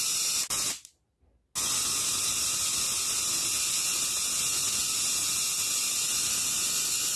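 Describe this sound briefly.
Spark-gap Tesla coil running: a steady high hiss of electrical discharge, with purple corona glowing at a wire tip.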